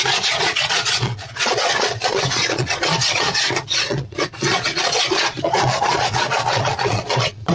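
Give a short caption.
A hand scraper blade rasping in rapid strokes across the bottom of a washing machine's plastic outer tub, chipping off caked, hardened mud deposits, with a few brief pauses between runs of strokes.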